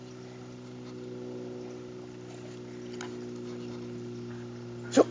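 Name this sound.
dog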